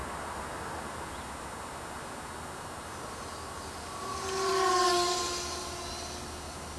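Small electric RC plane's propeller and motor hum swelling and fading as it flies past, loudest about five seconds in, the pitch dropping slightly as it goes by, over a steady background hiss.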